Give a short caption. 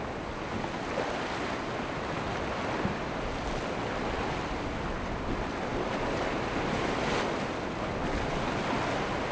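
Breaking waves and surf with steady wind noise on the microphone, an even rushing sound without any clear engine note.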